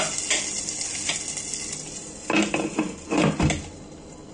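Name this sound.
pressure cooker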